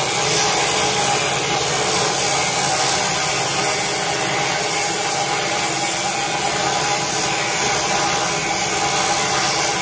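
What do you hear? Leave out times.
Sheep-shearing machine handpiece running steadily while its comb and cutter clip through the fleece of a black sheep: a constant motor buzz-hum under the rasp of the cutting.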